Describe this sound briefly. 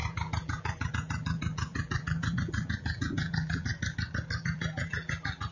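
Hart-Parr 18-36 tractor's two-cylinder engine running steadily with an even exhaust beat while belted to a prony brake dynamometer.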